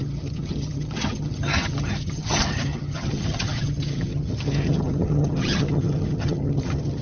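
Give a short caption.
Low rumble of wind on the microphone with scattered rustles and light knocks.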